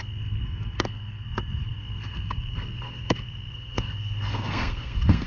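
A steady, high-pitched insect trill, typical of crickets in summer grass, with scattered sharp clicks and taps from a cardboard box being handled.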